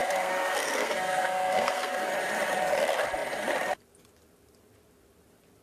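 Electric hand mixer beating the bread pudding's egg mixture in a stainless steel bowl. It runs steadily for about four seconds, then cuts off suddenly.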